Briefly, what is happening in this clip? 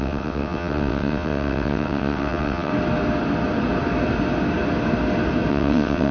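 Incheon Metro Line 1 train running through a tunnel, heard from inside the car: a steady rumble of wheels on rail, with the whine of the Alstom IGBT traction drive.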